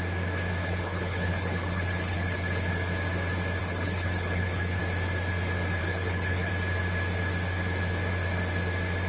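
Steady mechanical hum with a hiss over it and a thin high whine held throughout; no change or distinct knocks.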